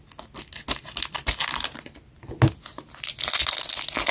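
Foil wrapper of an Upper Deck Overtime hockey card pack crinkling and tearing as it is opened: scattered crackles at first, then a dense burst of crinkling in the last second or so.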